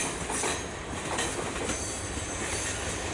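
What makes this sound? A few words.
passenger train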